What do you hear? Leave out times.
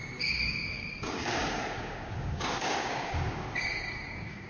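Squash rally.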